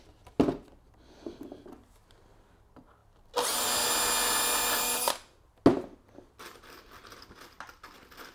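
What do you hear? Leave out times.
Cordless drill driving screws through a pine stair tread into its support block.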